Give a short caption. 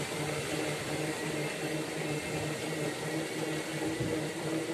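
Floodwater splashing and rushing steadily as a van wades through it, with a low steady hum underneath.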